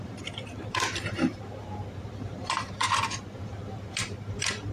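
A handful of sharp clicks and light taps from handling small parts, as wires are clipped onto an old bicycle dynamo and a plastic LED lamp is picked up; the loudest click comes about a second in.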